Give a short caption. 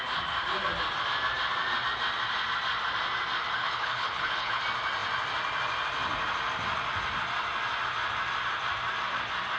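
Model trains rolling along the layout's track: a steady whir of small wheels and motors.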